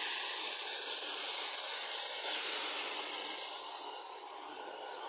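Hot caramel of melted sugar hissing and steaming violently where water has just been poured into it, a loud, dense hiss that fades steadily over the last few seconds as the boil settles.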